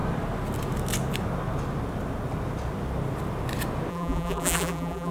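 Fresh ginger being cut into small pieces: a few short, crisp snips over a low, steady background hum.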